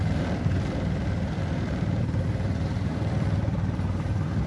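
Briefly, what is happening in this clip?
A wooden river boat's engine running steadily underway, an even, unchanging low-pitched hum.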